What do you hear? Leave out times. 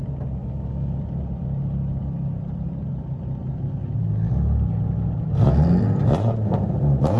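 Engines of lowered old Toyota-style kaido racer sedans.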